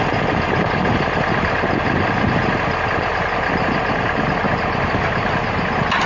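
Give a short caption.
Tractor engine running steadily at idle.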